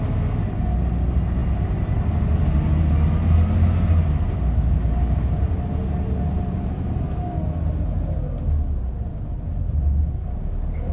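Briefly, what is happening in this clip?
Scania N94UD OmniDekka double-decker bus heard from inside the passenger saloon: its diesel engine pulls hard under acceleration, rising in pitch and dropping back at each gear change.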